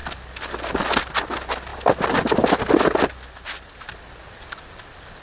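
A thin FRP (fiberglass-reinforced plastic) wall panel being shifted and flexed across a plywood work table: about two seconds of scraping and rustling with a few sharp clicks, then only faint scattered ticks.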